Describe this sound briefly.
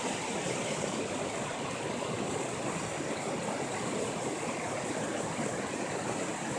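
A shallow waterfall: white water rushing down smooth rock slabs, a steady loud rush with no breaks.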